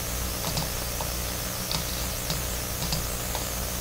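Several faint, irregular clicks of computer controls (mouse and keys), over a steady low hum.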